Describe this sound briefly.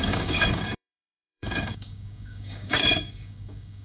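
A pleated window blind being pulled down.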